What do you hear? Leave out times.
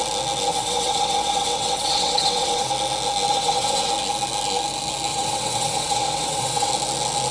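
Antique violet ray high-frequency machine running: a steady hissing buzz from the high-voltage discharge in its glowing glass electrode.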